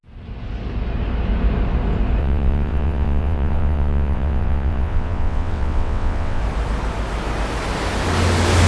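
A low, steady rumble like distant city traffic fades in abruptly, with a low hum joining near the end as it grows a little louder.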